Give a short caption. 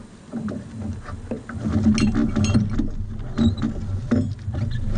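Water slapping against the hull of a small wooden sailing dinghy, with scattered knocks and clicks from the spars and rigging as the lug sail is lowered.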